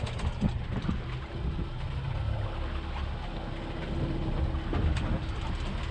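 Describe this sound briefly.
Low rumble of wind and a small motorboat at sea.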